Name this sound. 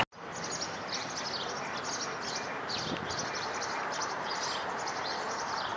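birds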